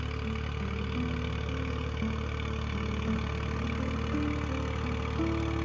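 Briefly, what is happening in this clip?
Farm tractor's diesel engine running steadily as it pulls a plough through the soil. A tune of stepped notes plays over it.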